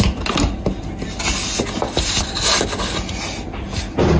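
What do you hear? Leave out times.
Scattered knocks, clicks and rubbing as a tool works at a hanger fastener under the edge of a wooden pocket door.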